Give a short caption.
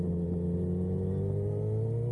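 Sport bike engine running at a steady cruise.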